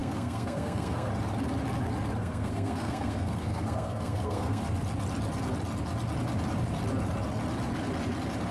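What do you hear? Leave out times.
Drag-racing car engines, a first-generation Chevrolet Camaro's among them, running loud at the starting line. They hold a steady pitch.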